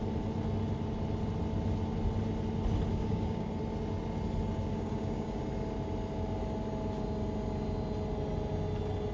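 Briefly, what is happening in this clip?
MAN Lion's City G NG313 CNG articulated bus's gas engine and Voith automatic gearbox running under way, heard from directly above the engine.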